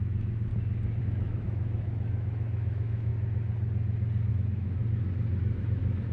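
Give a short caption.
Diesel locomotives of a BNSF freight train approaching: a steady low engine drone that grows steadily louder.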